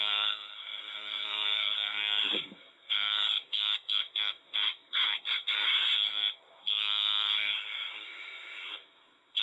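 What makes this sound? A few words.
buzzer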